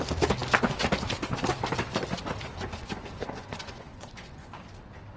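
Quick running footsteps on pavement that grow fainter and fade away over about five seconds, as a runner flees down the alley.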